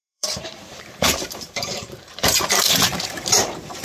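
An axe splitting firewood on a chopping block: three sharp hits a little over a second apart, the first the loudest, with split wood clattering between them.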